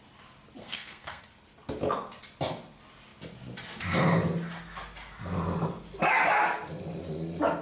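French bulldog growling and barking in play at a moving broom: a few short barks, then a long low growl broken by louder barks about four and six seconds in.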